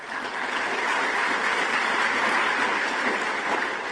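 Large audience applauding in a hall, swelling in over the first second and easing off near the end.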